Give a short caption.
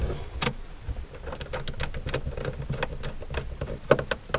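Irregular small clicks, taps and knocks of hands and a screwdriver working the wiring terminals of a wall-mounted solar charge controller.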